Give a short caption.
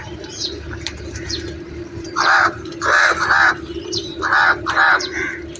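House crows cawing: short calls now singly, now in quick runs of three or four.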